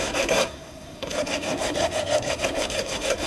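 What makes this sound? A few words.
hand file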